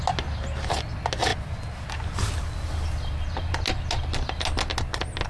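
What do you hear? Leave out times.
A pencil scratches around a plastic electrical box held against textured wood siding, marking its outline.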